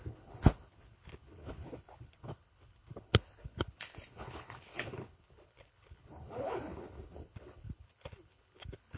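A fabric school backpack being handled and zipped, with short rasps of the zipper and scattered sharp clicks from the bag and its fittings. The two loudest clicks come near the start and about a third of the way in.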